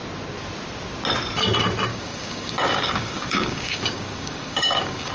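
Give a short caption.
Metal tongs clinking against a cast-iron corn stick pan and a glass plate as baked corn sticks are lifted out and set down.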